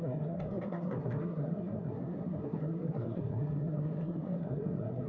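Steady drone of a bus engine and tyre noise at cruising speed, heard from inside the cabin near the driver.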